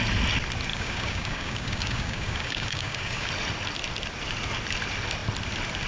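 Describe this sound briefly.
Wind buffeting the microphone over small waves lapping on a pebble shore.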